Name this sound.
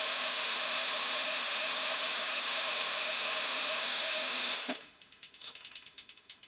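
milling machine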